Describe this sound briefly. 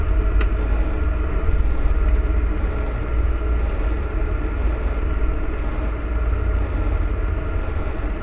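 John Deere 9460RT track tractor running, heard inside the cab.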